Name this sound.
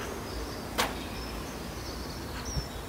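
golf shot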